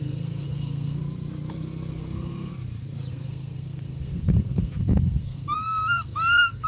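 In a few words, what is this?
monkey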